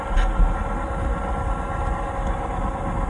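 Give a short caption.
EMD F7 diesel engine sound from an HO-scale model locomotive's Soundtraxx DCC sound decoder, running steadily with a low rumble. A few short clicks cut through.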